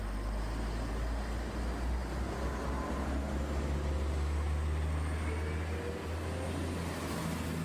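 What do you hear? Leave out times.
Class 643 Talent diesel multiple unit moving along the platform, its diesel engines droning low under rail and wheel noise.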